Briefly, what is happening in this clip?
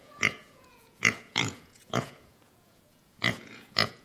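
Pig oinking.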